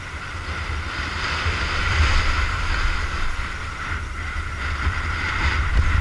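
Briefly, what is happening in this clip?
Wind buffeting the microphone of a body-worn GoPro action camera on a rider moving downhill.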